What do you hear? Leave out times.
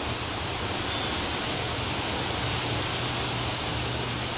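Steady, even hiss, with a faint low hum through roughly the first two-thirds.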